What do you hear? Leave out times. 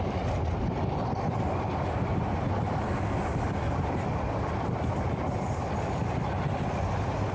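A diesel-electric locomotive's engine runs loudly as it nears.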